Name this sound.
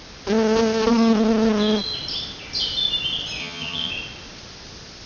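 flying insect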